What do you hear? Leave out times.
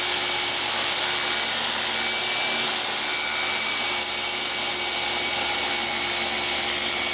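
Skilsaw 15-amp 10-inch worm-drive table saw running steadily with a Diablo carbide blade, ripping a two-by-four lengthwise.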